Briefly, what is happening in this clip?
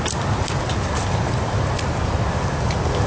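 Scattered small metallic clicks and ticks of galvanized wire mesh being handled and bent by hand to join old fence wire to a wooden gate, over a steady low outdoor rumble.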